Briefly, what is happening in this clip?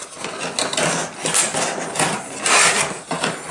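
Cardboard box lid being slid up off its box: a run of rubbing and scraping swells of cardboard on cardboard, with a few sharp taps.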